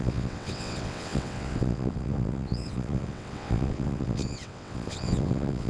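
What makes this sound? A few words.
gull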